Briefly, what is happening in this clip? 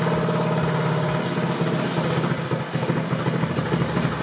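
Predator 212cc single-cylinder four-stroke engine with a Stage 1 kit (performance air filter and open header pipe) catching at once and running at high, steady revs: with the freer airflow the idle set for stock is too high and the engine is running away.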